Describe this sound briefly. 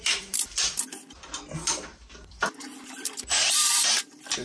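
Hand tools working copper pipe.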